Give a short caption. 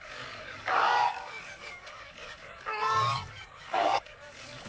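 Flamingos honking.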